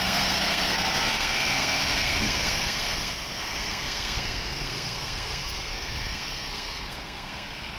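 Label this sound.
truck engine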